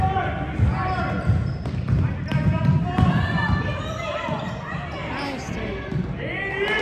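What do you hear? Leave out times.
A basketball bouncing on a hardwood gym floor as players dribble up the court, with players' and spectators' voices echoing in a large gym.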